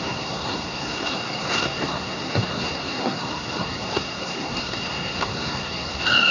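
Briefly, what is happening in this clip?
Short, high chirping calls, about nine in all, each a quick rise and fall, scattered over a steady high-pitched insect drone.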